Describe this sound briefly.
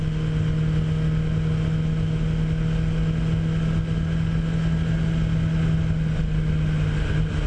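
Engine of the vehicle carrying the camera, running steadily under way at road speed.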